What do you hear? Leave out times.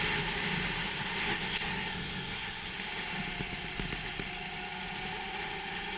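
Racing kart engine running hard, heard from on board over a steady rush, its pitch dropping and climbing again as the kart slows for corners and speeds up on the straights.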